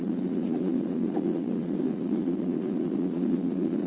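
Steady cabin noise of a jet airliner climbing after takeoff: engine and airflow noise heard from inside the cabin, an even low rumble that holds constant.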